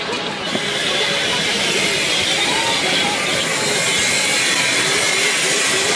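Soten HugeRock T70 rugged tablet's rubber-and-plastic casing scraped against gritty red dirt and gravel: a steady gritty hiss that gets louder about half a second in.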